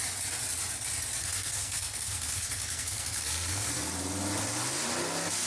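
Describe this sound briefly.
Carbureted 347 cubic inch small-block Ford V8 with a hydraulic roller cam running on an engine dyno.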